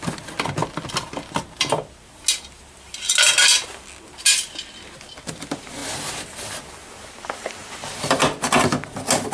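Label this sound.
cordless drill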